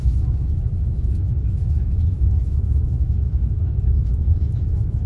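Steady deep rumble of a Sapsan high-speed train running at speed, heard from inside the passenger cabin: wheels and running gear on the track.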